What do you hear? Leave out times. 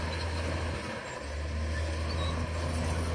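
Heavy diesel earthmoving machinery running steadily under load, with a strong low engine drone.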